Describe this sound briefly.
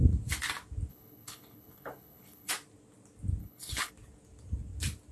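Kitchen knife slitting and scraping the skin of a green plantain, with the tough peel prised up and pulled away in short, separate scrapes and snaps. A few low thumps of handling come in between.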